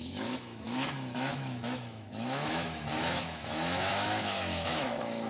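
Small van's engine revving hard under load as it pushes through a shallow muddy river, its pitch rising and falling several times.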